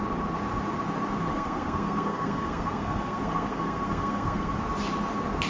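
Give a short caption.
Steady mechanical background hum with a constant high-pitched whine and a low drone.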